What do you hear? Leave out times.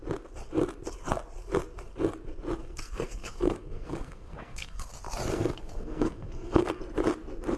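Close-up biting and chewing of crushed coloured ice: rapid, crisp crunching throughout.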